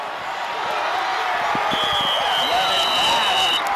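Stadium crowd cheering and shouting, growing louder as a touchdown run finishes. A long, shrill whistle sounds from about halfway in and holds to the end.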